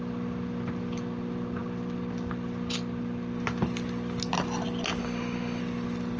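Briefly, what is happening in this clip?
Scissors snipping a foam kitchen sponge, heard as a few scattered short, sharp clicks.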